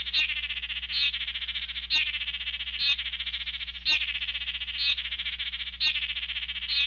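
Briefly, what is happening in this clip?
A dense chorus of frogs calling.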